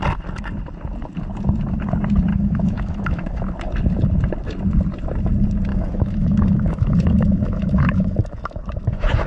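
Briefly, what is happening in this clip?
Underwater sound through an action camera's waterproof housing.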